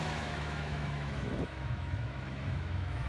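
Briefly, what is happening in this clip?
Vehicle engine running under load as it drives over a rough dirt track, with tyre and road noise.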